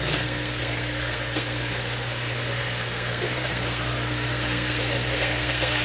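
Tracked hydraulic excavator's diesel engine running steadily as the boom lifts and dumps a bucket of soil, an even low engine hum with a slight change in note a little before four seconds in.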